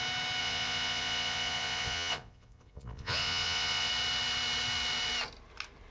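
Cordless screw gun running in two bursts of about two seconds each, its whine rising quickly to a steady pitch and then stopping, as it backs out the mounting screws of a wall outlet receptacle.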